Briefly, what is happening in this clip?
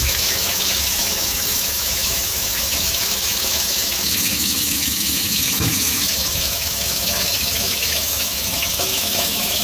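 Kitchen tap running into a stainless steel sink, the stream splashing over quinces being rinsed by hand.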